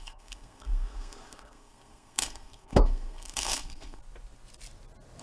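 Foil wrapper of a trading card pack being torn open and crinkled, with a soft thud about a second in and two sharp rips a little more than halfway through, the second one the loudest.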